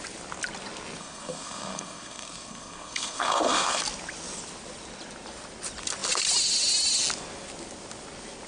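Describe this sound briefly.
Fly-fishing gear handled in a pontoon boat.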